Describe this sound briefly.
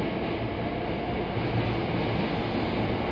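Hankyu 9300 series electric train pulling out of the station and accelerating past at close range: a steady rumble of wheels and running gear, with the traction motors' whine rising in pitch.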